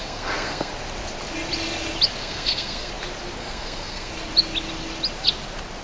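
Steady outdoor background ambience with a few short, high bird chirps scattered through it, some in quick pairs.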